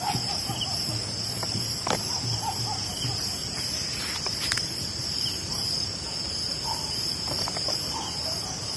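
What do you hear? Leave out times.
Night insects, such as crickets, chirping in a steady high shrill, with a faster pulsing trill above it. A couple of faint clicks and a few faint short lower calls come through beneath it.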